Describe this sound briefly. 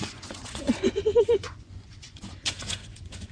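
A woman laughing.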